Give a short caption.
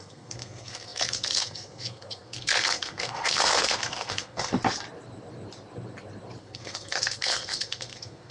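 Trading card pack wrappers being torn open and crinkled by hand, with cards slid and shuffled out of them, in irregular bursts with short pauses between.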